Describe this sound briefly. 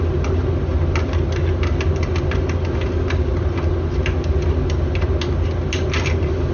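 Scattered light clicks and taps of hands unhooking rings from a CO2 laser's metal cutting head and handling its parts, over a steady low hum.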